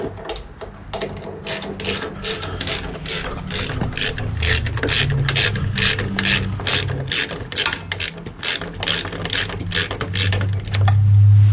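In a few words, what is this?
ratchet wrench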